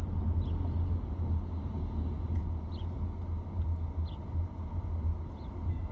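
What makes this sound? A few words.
car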